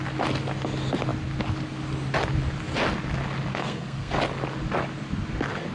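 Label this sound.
footsteps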